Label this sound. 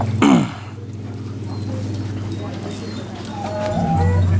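dog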